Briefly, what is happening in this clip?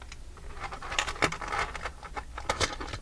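Clear plastic clamshell packaging of a small diecast model car being handled and pulled apart: irregular plastic crackling and scratching with scattered light clicks and taps.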